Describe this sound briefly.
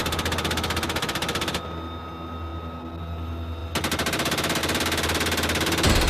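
GAU-17/M134 six-barrel minigun firing from a helicopter door mount, each burst one continuous stream of shots too fast to count.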